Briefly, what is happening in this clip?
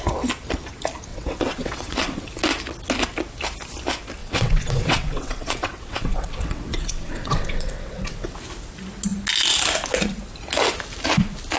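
Close-miked eating: a person chewing and crunching a mouthful of noodle soup with vegetables.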